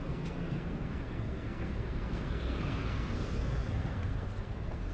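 Steady low rumble of city street traffic, heard while riding along the street.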